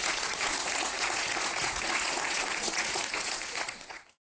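Audience applauding: a dense patter of many hands clapping, which cuts off suddenly near the end.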